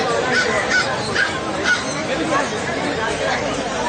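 Busy market din: crowd chatter with many short bird and fowl calls, some of them honking, over a steady murmur.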